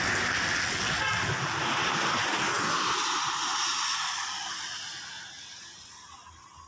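A passing vehicle on the road, its engine and tyre noise loud at first and then fading steadily away over the last few seconds.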